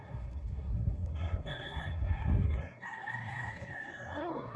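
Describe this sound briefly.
Game roosters crowing over and over, one crow after another with clucking between.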